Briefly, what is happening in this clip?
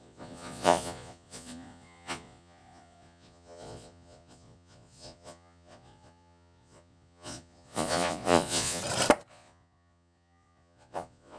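Scattered metallic clicks and clinks from an aluminium amplifier chassis, a small transformer and wires being handled and fitted together by hand.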